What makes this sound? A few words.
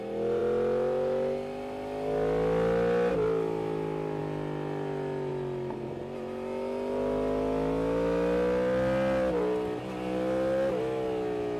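motorcycle engine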